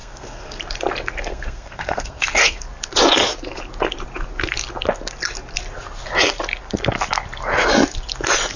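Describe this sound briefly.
Close-miked mouth sounds of a person biting into and chewing sauce-glazed eel.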